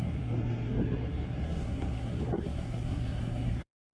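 Ferry's engines running with a steady low drone and hum, heard on the open deck; the sound stops suddenly near the end.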